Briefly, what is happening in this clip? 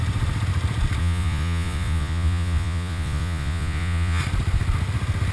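ATV engine idling steadily, a low rumble with no revving.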